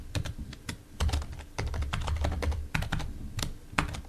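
Typing on a computer keyboard: an irregular run of quiet keystroke clicks as a password is entered.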